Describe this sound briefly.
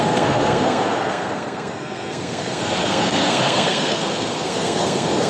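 Ocean surf breaking and washing up a cobble beach.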